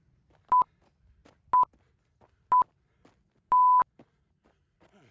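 Workout interval timer counting down: four short beeps one second apart, then a longer beep marking the end of the interval.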